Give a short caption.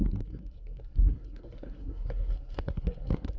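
Underwater ambience: a low, muffled rumble and gurgle of moving seawater.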